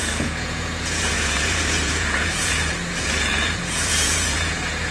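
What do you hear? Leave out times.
Diesel engine of a wheeled forest harvester running steadily.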